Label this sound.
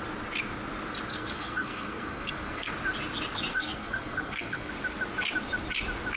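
reed warbler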